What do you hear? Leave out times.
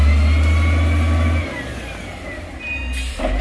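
Heavy diesel dump truck and wheel loader engines working, revving up and down under load, with a few sharp knocks.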